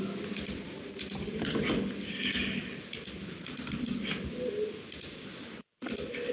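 Irregular clicks of a computer mouse and keyboard, well over a dozen scattered through, some in quick runs. The audio cuts out for an instant just before the six-second mark.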